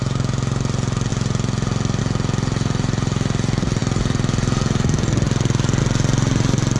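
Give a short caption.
Homemade garden tractor's engine running steadily under load while plowing snow, its exhaust passing through a homemade muffler.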